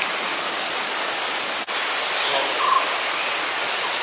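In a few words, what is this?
insect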